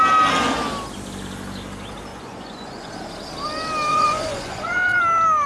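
A loud held siren tone dies away about half a second in. Then a cat meows twice: a short wavering meow, then a longer one that falls in pitch.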